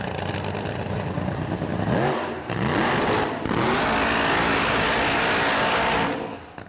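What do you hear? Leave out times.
Supercharged nitro-burning V8 of an AA/FC fuel funny car running loudly and steadily at idle.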